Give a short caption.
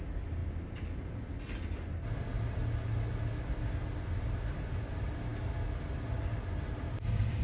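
Steady low rumble of a large ferry's engines and hull vibration under way.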